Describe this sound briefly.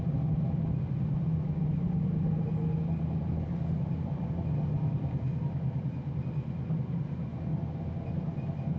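Inside a NABI 40-SFW transit bus under way.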